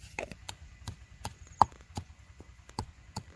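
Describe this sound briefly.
Stone pestle pounding chillies and garlic in a mortar.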